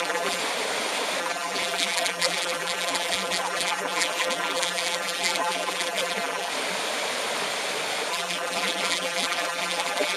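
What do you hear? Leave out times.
Mountain stream spilling over a rock ledge in a small cascade: a loud, steady rush of falling water that stays even throughout.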